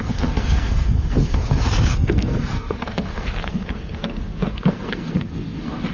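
Wind buffeting the microphone as a low rumble, with scattered small clicks and knocks.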